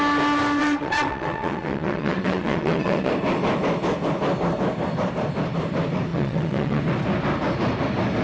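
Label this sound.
steam train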